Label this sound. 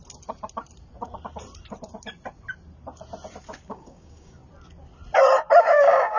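rooster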